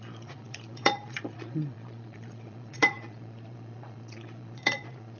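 Metal spoon clinking against a ceramic bowl of porridge as it is scooped: three ringing clinks about two seconds apart, with a few fainter taps between.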